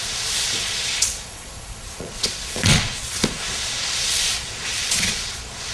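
A dancer moving on the floor in lead-coated gloves and shoes: soft scuffing with a few light knocks, and one heavy thump about halfway through.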